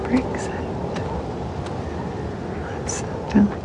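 Soft, scattered footsteps of boots scuffing and crunching on dry sandy, gravelly ground, with a brief hissing scuff about three seconds in.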